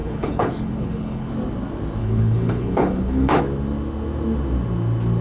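Three sharp knocks, one just after half a second in and two close together about three seconds in, over a steady low hum.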